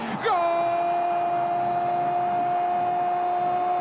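A man's voice holding one long shouted note at an unwavering pitch, starting about half a second in: a football commentator's drawn-out cry after a goal.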